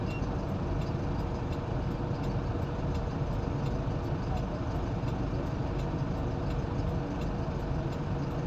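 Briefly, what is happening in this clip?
Steady low drone of engines running aboard a small river car ferry, with an even hum and no change in pace.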